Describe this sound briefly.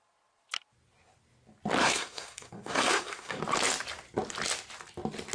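Slime being kneaded, folded and squeezed by hand, giving a quick run of crackles, pops and squelches as air pockets burst.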